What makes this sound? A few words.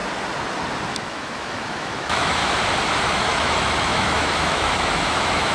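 river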